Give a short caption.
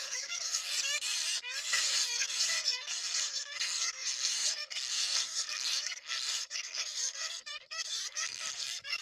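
Bats squeaking and chattering, a dense run of rapid high-pitched squeaks: the calls of bats caught in a net.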